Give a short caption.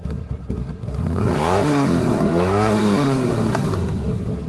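Motorcycle engine idling steadily.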